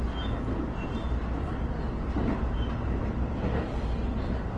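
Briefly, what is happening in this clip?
Sotetsu commuter train running at speed, about 65–75 km/h, heard from inside the passenger car: a steady low rumble with scattered clicks and knocks from the wheels and running gear.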